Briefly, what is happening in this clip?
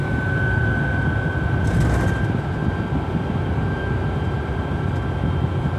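Steady whistling hum from an aftermarket off-road LED light bar, wind passing over its cooling fins, heard inside the cab of a 2011 GMC Sierra Duramax diesel pickup over road and engine noise while driving.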